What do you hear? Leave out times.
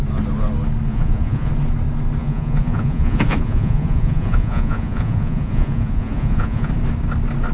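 The engine of a snow-plowing machine running steadily under load, a continuous low drone.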